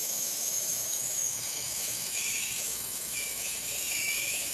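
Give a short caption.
Milling machine end mill cutting a part held in a 3D-printed fixture, over a steady high hiss.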